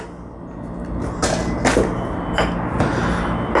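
A few light clicks and knocks of hands and ingredients against a stone mortar on a wooden table, over a soft rustle, as garlic and Thai chili are put in for a sauce.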